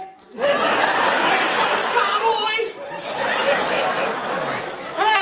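A crowd of many people laughing together for several seconds. A single voice speaks briefly before the laughter and again as it fades near the end.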